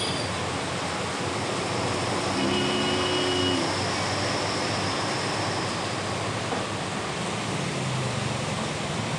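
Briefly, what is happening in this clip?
Steady road traffic noise.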